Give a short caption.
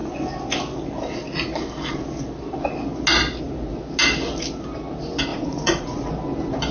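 Stainless steel knife and fork clinking against a ceramic plate while cutting soft pancake and banana: a few faint, sharp clicks.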